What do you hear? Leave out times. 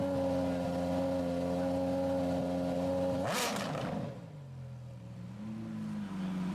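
Straight-piped Porsche Carrera GT's V10 idling after starting.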